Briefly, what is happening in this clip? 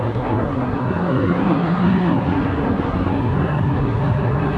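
Classic DAF and Scania trucks driving past one after another, their diesel engines running through loud exhausts and growing louder as they come closer.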